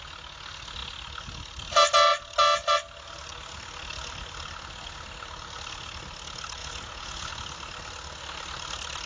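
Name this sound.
diesel locomotive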